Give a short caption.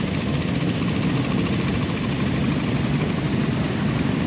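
Many classic AJS and Matchless motorcycle engines running together at idle, a steady mingled engine sound.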